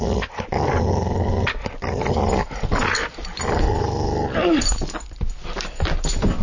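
English Springer Spaniel growling in long rough stretches, broken by short pauses, while tugging at a toy in play, with a short falling whine about four seconds in.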